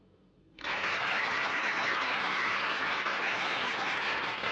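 Audience applause breaks out suddenly about half a second in and goes on steadily.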